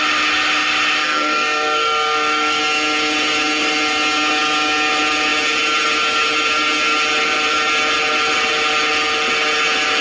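Ingenuity Mars helicopter test vehicle's counter-rotating rotors spinning inside a vacuum chamber at Mars-like pressure: a steady whirring hum with several held tones over a hiss.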